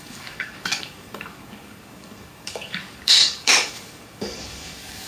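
Worcestershire sauce bottle handled and poured over a stainless steel pot of meatloaf mix: a few faint clicks, then two short, sharp sounds a little over three seconds in.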